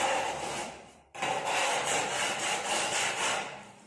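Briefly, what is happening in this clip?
Metal straightedge being dragged and worked back and forth across a wet sand-cement floor screed, scraping over the mortar in quick repeated strokes. It comes in several long passes with short breaks between them.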